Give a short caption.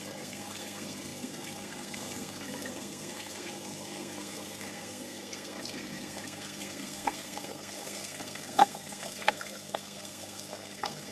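Water trickling steadily into the pond.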